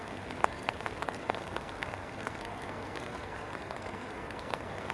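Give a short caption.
Steady rain falling on leafy garden plants: an even hiss, dotted with sharper ticks of single drops striking leaves.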